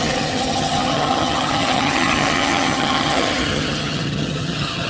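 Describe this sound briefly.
Paramotor engine and propeller running steadily through the take-off run and climb-out.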